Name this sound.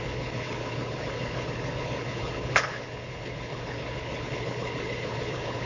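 machine hum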